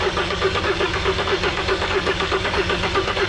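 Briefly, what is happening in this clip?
A freshly swapped Mercedes five-cylinder common-rail diesel (OM612 block with an OM647 head) on its first start.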